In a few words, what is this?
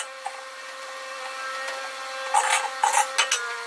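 brake drum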